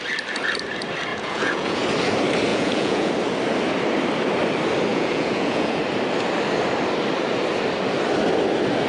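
Wind rushing over the microphone with surf breaking on the beach: a steady rushing noise that grows louder about one and a half seconds in.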